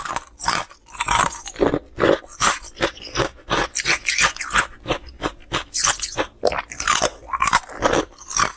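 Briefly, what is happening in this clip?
Ice discs being bitten and chewed, with crisp, dense crunching and crackling that keeps going without a break.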